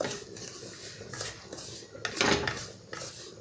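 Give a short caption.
A spatula scraping and knocking against a nonstick pan while stirring semolina roasting in ghee: irregular strokes.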